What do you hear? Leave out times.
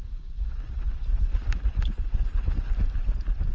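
Low rumbling, rubbing and jostling from an action camera strapped to a dog as it runs and plays.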